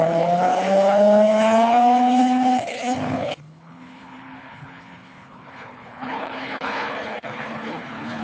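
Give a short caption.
Rally cars driven hard on a stage.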